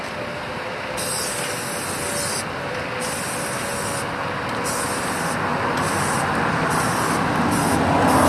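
Aerosol spray-paint can hissing in a run of bursts about a second long with short breaks between, as black paint goes onto a garage door. A lower rushing sound swells louder near the end.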